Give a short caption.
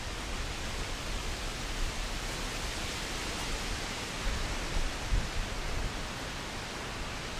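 Wind blowing: a steady rushing hiss.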